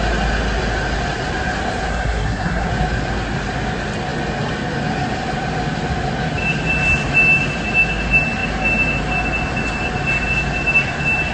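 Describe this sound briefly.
A van's engine running close by.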